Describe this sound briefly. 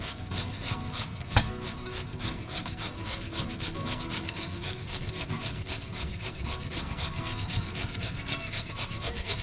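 Raw potato being grated on a stainless steel cone grater: fast, even rasping strokes.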